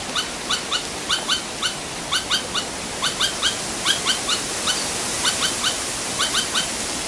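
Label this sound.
squirrel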